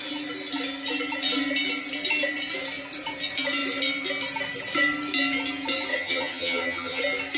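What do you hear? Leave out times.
Many cowbells clanking and ringing continuously as a herd of grazing cattle moves, the bells at several different pitches overlapping in a constant jangle.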